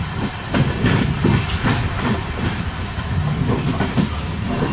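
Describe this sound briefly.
Passenger coach wheels clattering over rail joints and points as an express train rolls slowly into a station, heard from an open coach doorway with a low rumble of running gear and air.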